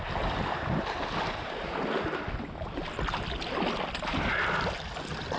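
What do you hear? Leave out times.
Water splashing and sloshing in shallow floodwater, with wind rushing on the microphone.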